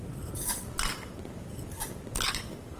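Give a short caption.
Granulated sugar poured from a small bowl into a small metal saucepan: a few short, dry, hissing rustles.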